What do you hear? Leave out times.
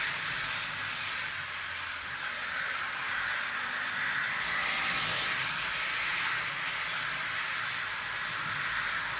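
Wind rushing over a helmet-mounted action camera and a BMW F700GS's parallel-twin engine running steadily under way, its low pitch dipping and rising a few times with changes in speed.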